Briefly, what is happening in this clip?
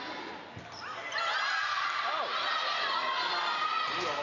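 Volleyball rally in a gymnasium.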